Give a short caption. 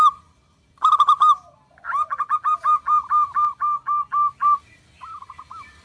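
Zebra dove (perkutut) singing loudly.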